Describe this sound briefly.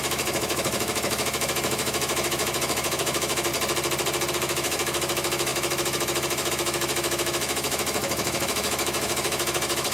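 Modified twin-cylinder Mamod MEC1 toy steam engine running fast, a steady, rapid stream of exhaust beats and mechanical clatter from its small oscillating cylinders.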